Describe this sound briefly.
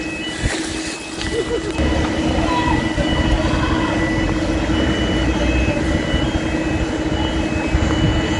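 Outdoor city background sound: a steady low hum over a rumble, with a faint high beep repeating throughout.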